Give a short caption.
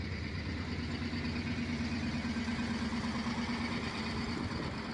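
MBxd2 narrow-gauge diesel railcar rolling slowly past: its engine drone grows louder as it draws level.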